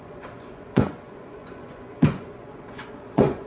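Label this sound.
dough patting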